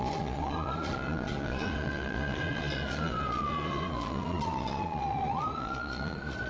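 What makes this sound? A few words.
siren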